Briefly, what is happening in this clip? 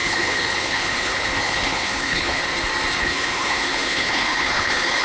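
Countertop blender running steadily, blending a pineapple and banana smoothie to a smooth liquid.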